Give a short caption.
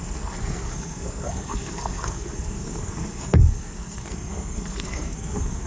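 Kayak paddle strokes through calm creek water.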